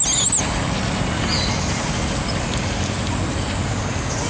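A quick cluster of two or three short, very high-pitched chirping animal calls about half a second in, over a steady background of outdoor noise.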